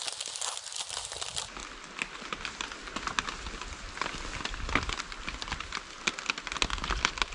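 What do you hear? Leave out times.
A plastic rain poncho rustling and crinkling as its wearer moves about, with footsteps on the forest floor.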